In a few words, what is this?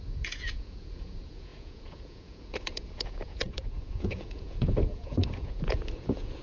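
phone camera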